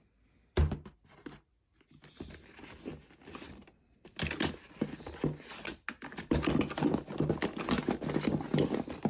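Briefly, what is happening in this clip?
Hands handling a cordless drill driver and its detachable chuck heads: knocks, clicks and rustling as the tool is pulled from a fabric tool bag and the heads are pushed into a plastic chuck holder.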